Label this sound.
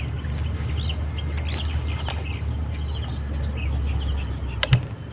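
birds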